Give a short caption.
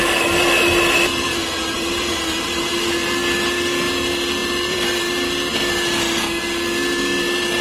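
Windek RCP-D23A 12 V handheld car vacuum cleaner running with a steady motor whine.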